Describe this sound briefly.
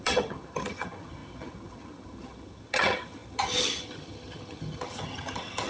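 Wet clay being shaped by hand on a spinning potter's wheel: scattered small clicks and rubbing sounds over a faint low hum.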